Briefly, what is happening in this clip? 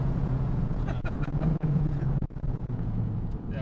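Ford Fiesta ST Mk7's turbocharged 1.6 EcoBoost four-cylinder with a side-exit exhaust, heard from inside the cabin while driving.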